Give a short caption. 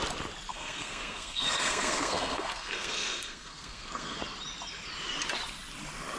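River water sloshing and splashing in uneven swells.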